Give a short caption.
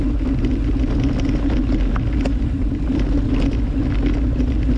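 Mountain bike rolling down a rocky dirt trail. Tyres rumble steadily and the bike rattles and clicks over rocks.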